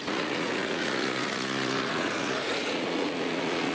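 Racing kart engines running at speed in a race, a steady buzzing drone whose note shifts slightly near the end.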